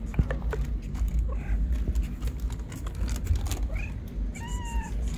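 A tabby-and-white stray cat meowing three times in the second half, the last call longer and running on, begging for food. A low steady rumble lies underneath.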